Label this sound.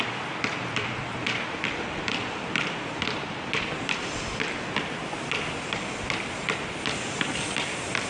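basketball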